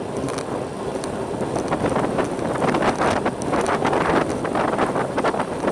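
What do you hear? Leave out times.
Wind rushing over the camera microphone on a road bicycle riding at about 35 km/h, with the rolling noise of its tyres on the asphalt.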